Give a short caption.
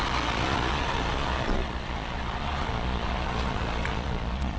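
Diesel semi-truck engine idling steadily.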